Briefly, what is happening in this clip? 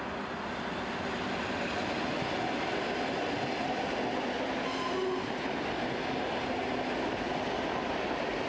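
Trains passing.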